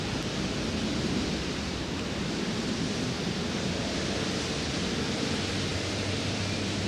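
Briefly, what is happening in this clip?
Storm wind: a steady, even rushing noise with no distinct events.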